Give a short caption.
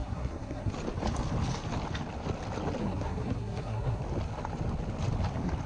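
Wind buffeting the action camera's microphone over the rumble of a Trek Powerfly FS 9 electric mountain bike's tyres on a rough dirt-and-stone trail at speed, with many small sharp clicks and rattles from stones and the bike.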